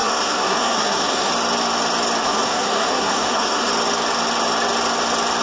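Film projector running, giving a steady electrical hum over a hiss through its sound system between lines of narration.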